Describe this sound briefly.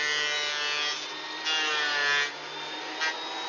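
Portable thickness planer running loud, its motor whining while the cutter head takes boards through. It is loudest while cutting, with two short dips.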